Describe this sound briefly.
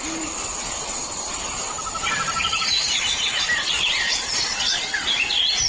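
Several birds singing and calling outdoors.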